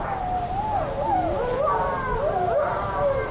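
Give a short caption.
Several wolves howling together, their overlapping howls wavering and gliding up and down in pitch.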